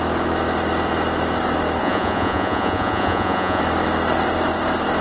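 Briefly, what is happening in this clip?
Honda Cross Cub 110's air-cooled single-cylinder four-stroke engine running steadily at cruising speed, heard from the rider's position with a steady rush of wind.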